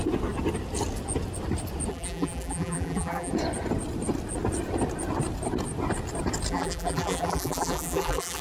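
Trakehner gelding cantering on sand arena footing: a run of muffled hoofbeats that grows louder as the horse comes close and takes a fence near the end.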